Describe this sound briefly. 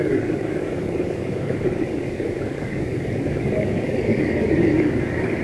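Steady running noise of an H0-scale model train, picked up by a camera riding on it: a continuous mechanical rumble and whir from the wheels on the track and the drive.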